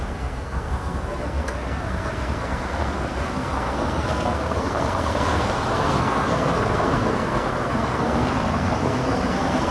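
Street traffic noise: a motor vehicle's engine running close by, growing louder through the second half.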